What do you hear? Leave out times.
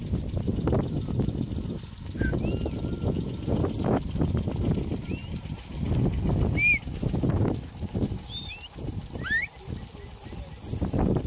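A large herd of Somali goats on the move over dry dirt: a continuous, uneven rumble of hooves and shuffling bodies. Short chirping bird calls repeat over it.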